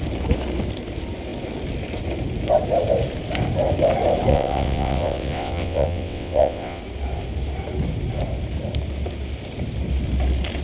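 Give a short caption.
Mountain bike riding over a rough dirt track: steady tyre crunch, rattle of the bike and wind noise, with a few sharp knocks from bumps.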